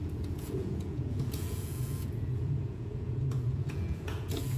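Small electric screwdriver whirring in two short bursts, about one and a half seconds in and again near the end, backing out the two screws that hold a projector's focus motor, with a few light clicks; a steady low hum runs underneath.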